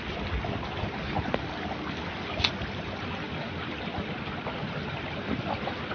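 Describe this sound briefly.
Steady, faint running water.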